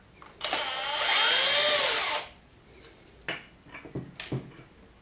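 Cordless drill-driver spinning for about two seconds, backing a small screw out of a circuit-board housing, its motor whine rising and then falling away. A few light clicks follow.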